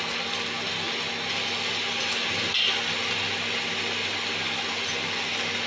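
Wooden spatula knocking and scraping in a metal kadai while turning freshly added wet drumstick leaves, over a steady sizzling hiss. There are scattered light clicks and one sharp knock about two and a half seconds in.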